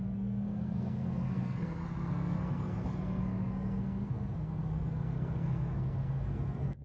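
Straight-piped Ford Focus ST's exhaust running loudly at road speed, heard from inside the cabin, over the hiss of tyres on a wet road. Its note drops a step a little past halfway, and the sound cuts off abruptly near the end.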